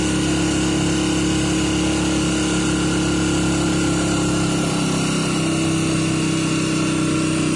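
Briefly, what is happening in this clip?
Motorcycle engine of a tricycle (motorcycle with sidecar) running steadily at cruising speed.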